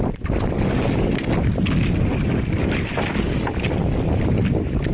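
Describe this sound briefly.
Loud, steady rumbling and rushing noise aboard a small outrigger fishing boat at sea, the kind made by wind and sea buffeting the microphone.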